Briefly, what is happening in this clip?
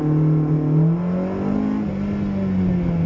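BMW M3 rally car's engine heard from inside the cockpit while driven hard on a stage, revving up and falling back again and again as it is pushed through the gears and corners.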